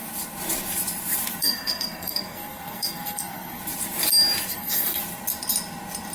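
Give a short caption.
Small metallic clicks and clinks as a cast-iron flywheel and its steel split collet are handled and tightened by hand on a shaft, over a faint steady hum.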